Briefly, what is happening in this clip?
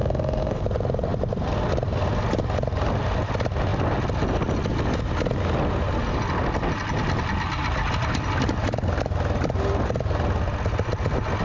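A 212 cc single-cylinder four-stroke engine on a motorized bicycle running steadily while the bike is ridden along, with a constant low hum and a rushing noise over it.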